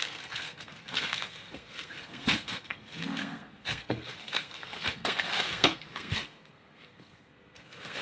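Chiffon saree fabric rustling as hands gather, fold and slide it across a tabletop, with a few light knocks. It goes quiet for a moment about three-quarters of the way through.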